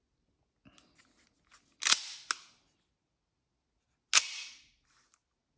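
Tokyo Marui Samurai Edge gas-blowback airsoft pistol, mostly plastic, being worked by hand. Its slide and hammer give a few sharp clicks and snaps. The two loudest come about one and a half and four seconds in, each trailing off briefly.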